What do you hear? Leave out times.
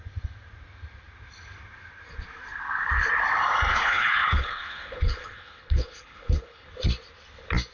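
Skateboard rolling on asphalt.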